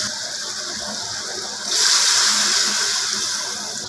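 Sliced onions sizzling in hot oil in a cooking pot. About two seconds in it changes to a louder, steady watery hiss from a pot of water.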